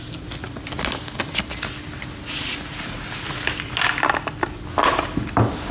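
Paper and cardboard packaging handled on a table: light rustling with scattered taps and clicks, the sharpest about four and five seconds in.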